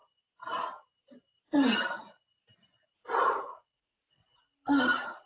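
A woman breathing hard through her mouth, five big, audible breaths about a second apart, from exertion during a workout.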